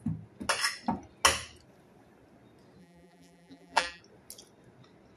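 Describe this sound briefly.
Metal spoon scraping and clinking against a dinner plate during a meal: a scattered series of short scrapes and clicks.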